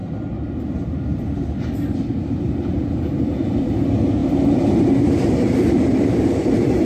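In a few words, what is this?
freight train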